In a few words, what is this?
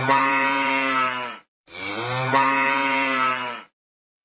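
cow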